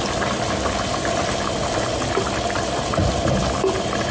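A pot of beef in broth simmering, a steady bubbling with small pops, as thick tomato sauce is poured in from a jar. Two brief soft knocks a little past three seconds in.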